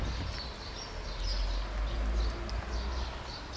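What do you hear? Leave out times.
Outdoor background.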